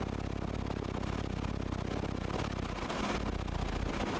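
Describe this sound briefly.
Steady road and wind noise heard inside a moving car's cabin.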